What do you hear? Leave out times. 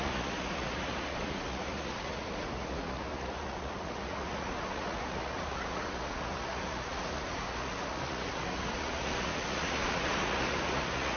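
Distant ocean surf washing onto a beach.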